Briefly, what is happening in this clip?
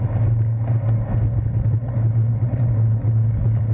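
Steady, loud low rumble of wind and road vibration picked up by a handlebar-mounted GoPro Hero 2 in its waterproof case while a bicycle rolls over wet pavement.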